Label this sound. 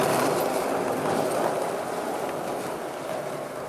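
skateboard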